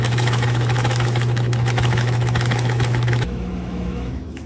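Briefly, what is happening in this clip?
Dark brown sugar being shaken from its bag into a glass bowl.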